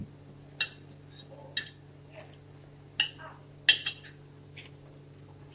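Metal forks clinking against ceramic plates and bowls while noodles are served: a handful of sharp, separate clinks about a second apart, over a faint steady low hum.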